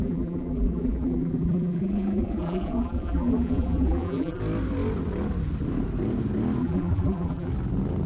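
V-twin Can-Am ATV engine running loud under throttle through mud holes. Its pitch rises and falls repeatedly in the middle as the throttle is worked, then it settles to a steadier drone near the end.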